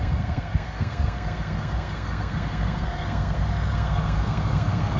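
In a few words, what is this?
tractor engine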